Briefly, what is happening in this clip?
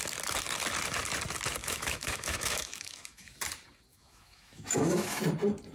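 Plastic cake-mix bag crinkling as it is shaken out over a stainless steel mixing bowl.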